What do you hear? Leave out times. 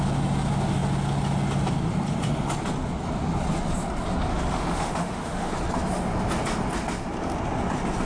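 A train running along the track, heard from inside a carriage: a steady rumble with irregular clicks from the wheels over rail joints.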